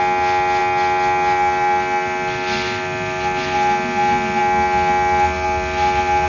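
The built-in compressor of a Worx WX742 Maker X 20V airbrush running with a steady electric hum while paint is sprayed. Faint short hisses of air come from the nozzle about three seconds in.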